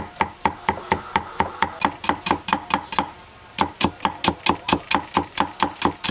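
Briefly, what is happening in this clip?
Wide-bladed kitchen knife mincing garlic and shallots on a round wooden chopping block.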